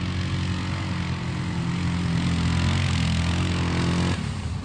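ATV engine pulling under steady throttle as the quad climbs a snowy slope, with a hiss that swells as it nears. The engine note drops off abruptly about four seconds in.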